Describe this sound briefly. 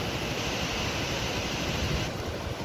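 Rough surf breaking and washing up a sand-and-pebble shore, with wind on the microphone.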